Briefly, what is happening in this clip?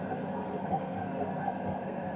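Komatsu hydraulic excavator's diesel engine and hydraulics running steadily under work, heard from inside the operator's cab as the boom and bucket are moved.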